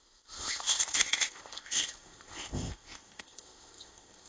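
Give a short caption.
A crunchy snack being bitten and chewed close to the microphone.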